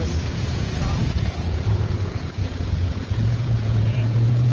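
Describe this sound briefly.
Instant noodles and vegetables being stir-fried in a steel wok: a metal spatula scrapes and clanks against the wok again and again over a continuous sizzle, with a steady low rumble underneath.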